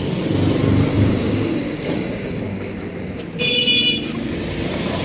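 Road traffic noise, a steady rumble, with a brief high-pitched toot about three and a half seconds in.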